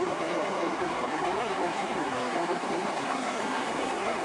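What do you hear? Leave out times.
Electric commuter trains passing on overhead-wired tracks.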